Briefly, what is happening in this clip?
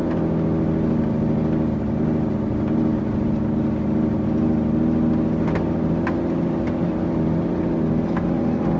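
Heavy diesel engine of an International 9300 truck running, a steady drone whose pitch shifts several times.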